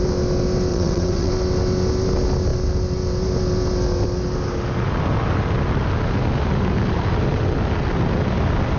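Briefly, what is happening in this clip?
Trophy truck engine running hard at speed, a steady engine note over heavy low rumble.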